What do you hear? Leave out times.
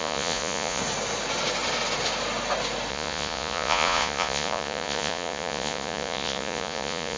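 Express passenger train running along the track, heard from its own coach: a steady rushing of wheels on rails with a few scattered knocks as the wheels cross the track.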